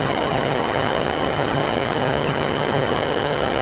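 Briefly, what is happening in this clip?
Steady rush of the fast-flowing Ganges river.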